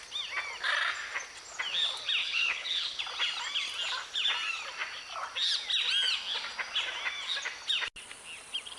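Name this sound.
macaws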